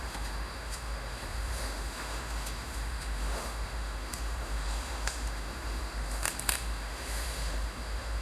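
Crickets trilling steadily, a high thin tone, over a constant low hum, with a few sharp clicks around the middle.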